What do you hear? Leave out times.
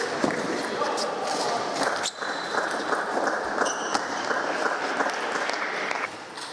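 Table tennis balls clicking sharply off bats and tables, from several rallies at once in a large echoing sports hall, over a steady hubbub of many voices.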